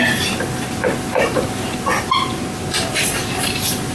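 A dry-erase marker squeaking in a few short strokes on a whiteboard, each lasting well under half a second, after a brief voiced sound right at the start.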